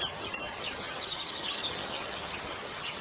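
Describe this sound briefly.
Wind chimes tinkling now and then over a continuous background of high, rapid chirping, like a nature-ambience track.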